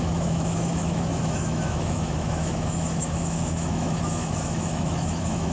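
KS rice combine harvester running steadily while cutting and threshing paddy: a constant engine drone with a steady low hum and a high hiss.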